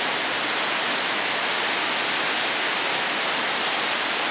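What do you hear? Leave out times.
Rushing rainwater: a rain-swollen, muddy creek running fast and a stream of runoff pouring down from above and splashing, heard as one steady rush of water.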